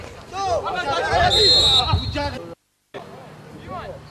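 Players shouting on the pitch, with a referee's whistle blown once, briefly, about one and a half seconds in, stopping play for a foul. The sound cuts out completely for a split second near the end.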